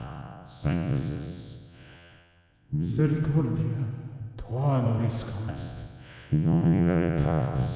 Speech > Solo speech
Creepy Latin Speech 4 Prayer or Summoning Deep Distant Voice
Deep distant voice saying random Latin words, praying, summoning, spell, chanting. Made for a story.
creepy, drama, eerie, ghost, Gothic, haunted, latin, prayer, praying, preist, scary, sinister, spookie, spooky, summoning, thrill